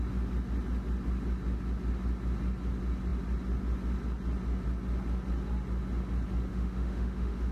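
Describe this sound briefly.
Komatsu PC130F excavator's diesel engine running steadily as the machine drives along on its steel tracks, with a fast, even clatter from the running gear.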